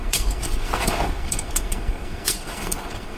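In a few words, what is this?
tent poles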